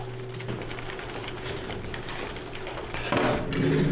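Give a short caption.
Several computer keyboards being typed on at once, a fast, uneven clatter of key clicks over a steady electrical hum.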